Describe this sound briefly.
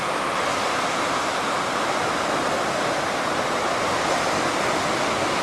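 Atlantic surf breaking and washing up a sandy beach: a steady rush of water with gentle swells as each wave comes in.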